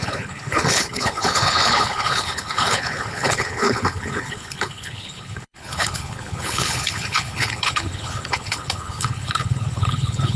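Grilled, dried banana leaves crackling and rustling as a leaf-wrapped parcel of fish is opened and handled, with many short clicks and scrapes, over a low steady rumble that is strongest near the end.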